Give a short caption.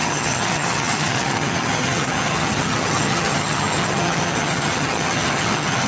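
Steady road traffic noise: an even rush of passing vehicles over a low engine hum.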